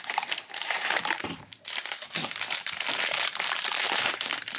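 Foil blind-bag wrapper crinkling and crackling as hands work it open, with the cardboard box rustling near the start. It is brief and irregular, with one short lull about two seconds in.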